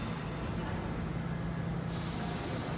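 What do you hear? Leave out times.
R46 subway train pulling slowly into a station, rumbling with a steady low hum.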